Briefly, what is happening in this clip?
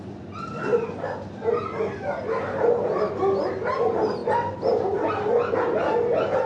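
Dogs in a shelter kennel block barking and yipping.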